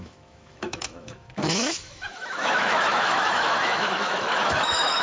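A studio audience bursting into laughter a little under two and a half seconds in and laughing steadily from then on, after a short, sharp noisy burst just before it.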